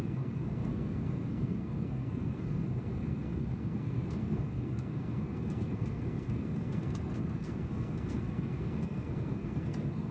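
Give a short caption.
Steady in-flight cabin noise of a Boeing 747-400 heard from a window seat over the wing: the even, low rumble of its four jet engines and the rush of air past the fuselage, unchanging throughout.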